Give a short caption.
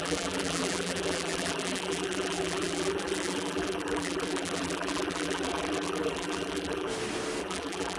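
PP/PET box-strapping extrusion line running: motors driving the roller stands that pull the plastic straps, giving a steady machine hum of a few constant low tones over an even hiss.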